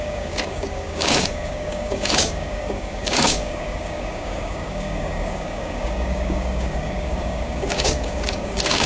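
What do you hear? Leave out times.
Union Special 35800 feed-off-the-arm industrial sewing machine running, sewing a double seam through denim.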